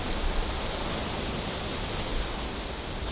國立馬祖高級中學, Nangan Township - Next to playground
Next to playground, Aircraft flying through, Birds singing, Sound of the waves
15 October, 07:03